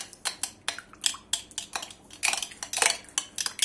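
A utensil clinking against a ceramic bowl while whisking a yogurt, oil and egg mixture, in quick, slightly irregular taps of about five a second.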